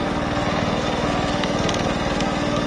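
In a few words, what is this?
tractor engine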